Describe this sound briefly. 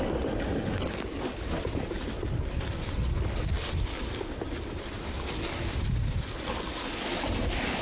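Wind rushing over the microphone and tyres rolling and crackling over fallen leaves as an e-mountain bike rides a trail, with a few low thumps from bumps along the way.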